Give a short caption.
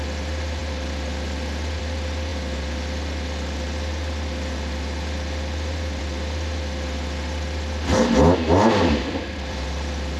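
Fiat X1/9 inline-four engine idling steadily while its idle speed is set, with its ignition timing freshly set.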